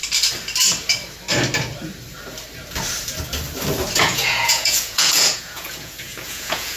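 Clicks, knocks and light metal clatter of tools and fittings being handled during a cooktop installation, with a close pair of sharper knocks about five seconds in.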